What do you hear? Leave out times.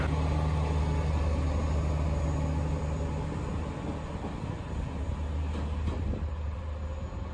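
KiHa 40 diesel railcar's engine running as the railcar pulls away.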